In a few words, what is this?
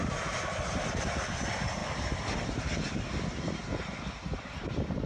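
jet airliner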